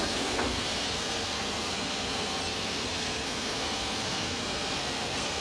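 Metro train and underground station noise: a steady rumble and hiss, with a faint steady whine joining about a second in.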